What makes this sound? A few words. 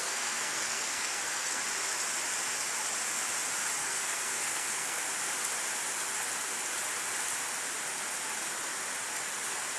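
rain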